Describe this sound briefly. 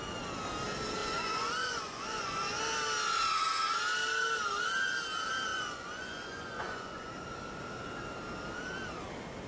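Micro FPV drone's brushless motors whining in flight, the pitch rising and falling as the throttle changes.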